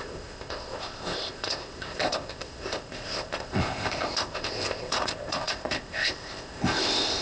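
Scattered light clicks and taps of a bent coat-hanger wire knocking against the car's door post and body metal as it is worked down the gap, with a short hiss near the end.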